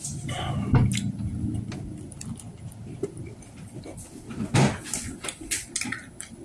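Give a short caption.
Handling noises at a table: sharp knocks of a plastic dressing jar being handled and set down.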